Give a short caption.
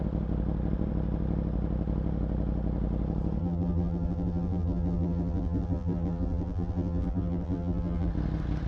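Yamaha R1 sport bike's inline-four engine under way.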